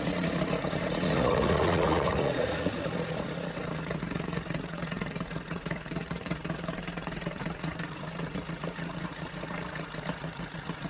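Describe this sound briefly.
Johnson 9.9 two-stroke outboard motor running on its freshly rebuilt carburetor, lower unit in a tub of water, idling steadily.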